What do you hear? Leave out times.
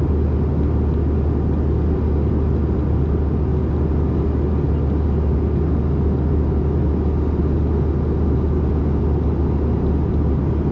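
Steady cabin drone inside a Bombardier CRJ-550 regional jet in flight: a deep rumble of its twin rear-mounted GE CF34 turbofans and the airflow over the fuselage, with a faint steady whine above it.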